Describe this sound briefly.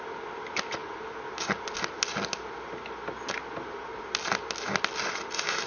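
Stick (MMA) welding arc being struck with a rod on rusty steel: a run of sharp snaps and crackles as the electrode touches and sparks.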